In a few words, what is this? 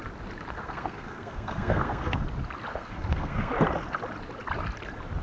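kayak paddle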